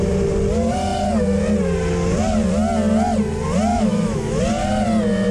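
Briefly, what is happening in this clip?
Quadcopter's electric motors and propellers whining, their pitch constantly wavering up and down as the throttle changes in flight.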